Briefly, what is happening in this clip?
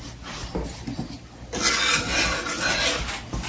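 Wire whisk stirring a melted butter and brown sugar mixture in a nonstick frying pan: faint, repeated scraping strokes against the pan.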